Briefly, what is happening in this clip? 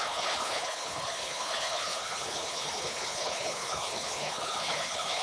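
Vacuum cleaner running steadily, its hose nozzle moving over the inside of an open amplifier: a constant rush of air with a steady motor whine.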